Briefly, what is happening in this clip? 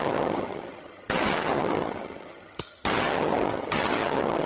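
Rifle shots fired from several shooters along a firing line, each sharp crack trailing off in a long echo.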